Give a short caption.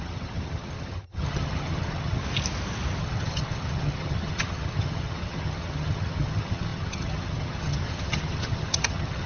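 Small campfire of dry twigs and wood shavings catching and burning, with sharp crackles and pops that grow more frequent as the flames take hold, over a low rumble.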